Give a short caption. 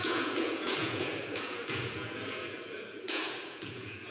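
Basketball bouncing on a hardwood gym floor.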